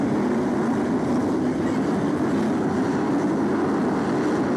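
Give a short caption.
A pack of BriSCA F1 stock cars' V8 engines running together, a loud steady drone without a break.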